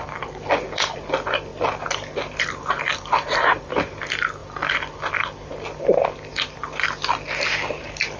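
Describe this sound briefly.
A person chewing and eating forkfuls of tuna carbonara pasta, with frequent short sharp clicks and crackles of mouth noise.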